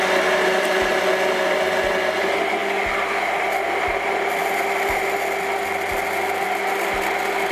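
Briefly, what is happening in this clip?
Hand-held immersion blender switching on and running steadily with a constant hum, whisking eggs in a tall jug as oil is poured in to emulsify a mayonnaise.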